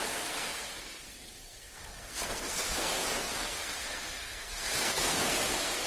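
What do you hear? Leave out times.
Sea water at a beach.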